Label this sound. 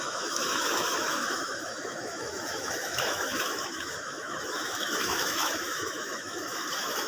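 flowing water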